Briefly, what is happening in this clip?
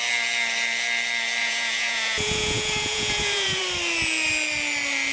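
Dremel-type rotary tool whining steadily as a small polishing pad buffs a painted motorcycle wheel spoke.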